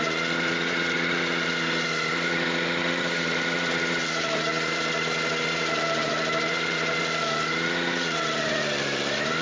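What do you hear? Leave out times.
Ventrac 4520Z tractor engine running hard, driving a stump grinder wheel that chews into a tree stump.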